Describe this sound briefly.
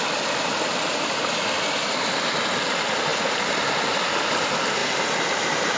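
Muddy creek water running high, rushing and splashing over rocks at a small waterfall.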